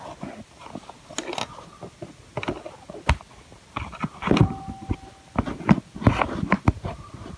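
Irregular clicks, taps and rustles right at the microphone as a handheld phone is moved about over a tabletop, with the sharpest knock about halfway through and a short steady squeak-like tone just after it.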